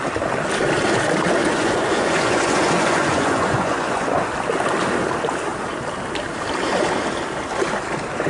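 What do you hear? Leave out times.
Ocean surf.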